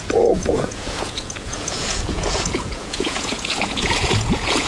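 Gusty wind buffeting the microphone in uneven surges, with two short low hums right at the start.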